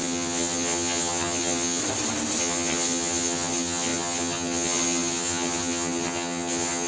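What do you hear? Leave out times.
John Deere 952 combine harvesting corn, heard from the driver's seat: engine, threshing works and corn header running under load, a loud, steady mechanical drone with a low hum.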